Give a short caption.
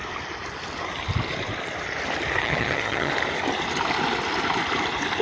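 Irrigation water running and gurgling through a field channel.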